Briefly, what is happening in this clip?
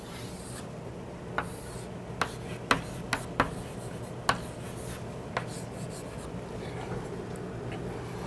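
Chalk writing on a blackboard.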